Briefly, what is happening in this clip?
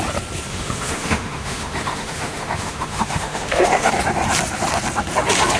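Central Asian Shepherd dog (alabai) panting, faint and breathy.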